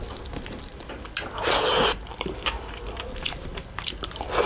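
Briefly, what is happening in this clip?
Close-miked chewing and wet mouth sounds of a person eating rice and curry by hand.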